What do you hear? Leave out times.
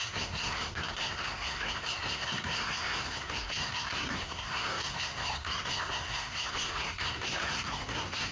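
Small dogs' paws and claws pattering and scratching on a play mat as they scamper and play: a quick, irregular clicking.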